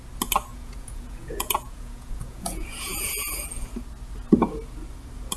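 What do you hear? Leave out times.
Computer mouse clicking.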